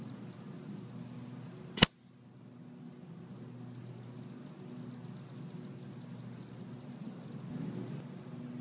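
A single sharp crack about two seconds in: a shot from a Gamo Big Cat 1250 air rifle sending a .177 pellet through a paper target. Under it runs a low steady hum, with faint high chirping after the shot.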